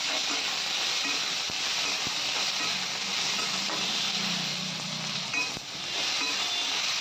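Chopped onions sizzling in hot oil in a steel kadhai, stirred with a metal spatula. Now and then the spatula scrapes and clicks against the pan.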